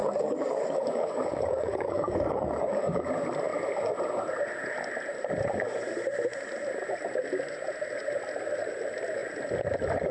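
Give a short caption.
Underwater sound picked up by a diver's camera: a steady drone with repeated low gurgling rushes of scuba regulator exhaust bubbles.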